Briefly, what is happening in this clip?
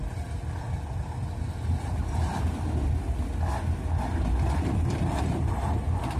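A heavy motor vehicle running, with a steady low rumble and scattered rattles and knocks.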